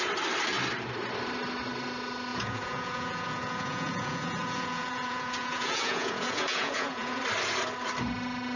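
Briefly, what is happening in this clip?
Floor deck roll forming machine running.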